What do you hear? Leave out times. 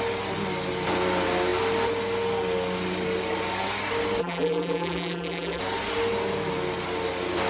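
Bissell PowerForce Helix Turbo upright vacuum cleaner running steadily on carpet, with a constant motor hum over the rush of its suction.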